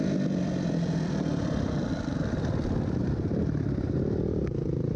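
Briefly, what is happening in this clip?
Dirt bike engine heard from on the bike while riding, its revs climbing and falling with the throttle.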